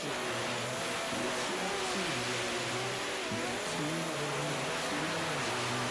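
FPV quadcopter's electric motors and propellers whining, the pitch rising and falling constantly with the throttle, over a loud rush of air noise.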